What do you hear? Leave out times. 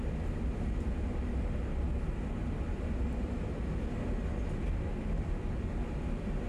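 Inside the car of the Terminal Link airport people-mover train, a cable-hauled automated shuttle, running along its elevated guideway: a steady low rumble.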